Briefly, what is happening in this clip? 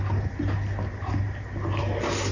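Soft close-miked eating sounds: chewing with small wet mouth smacks and clicks as rice and eggplant omelette are eaten by hand, over a steady low hum.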